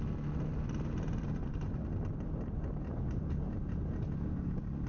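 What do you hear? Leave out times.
Yamaha RD350's air-cooled two-stroke parallel-twin engine running steadily while riding.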